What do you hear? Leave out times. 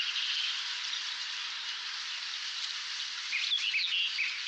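Dawn chorus of songbirds, with chirps, calls and runs of quick repeated notes over a steady background hiss.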